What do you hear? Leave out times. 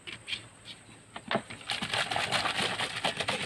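Clicks of a plastic bottle cap being screwed on.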